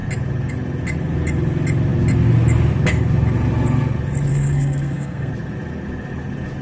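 Metal lathe turning a water pump's volute housing while a boring tool takes a light cut across its worn inner face, with a steady machine hum. Sharp, even ticks come about two to three times a second and stop about halfway through.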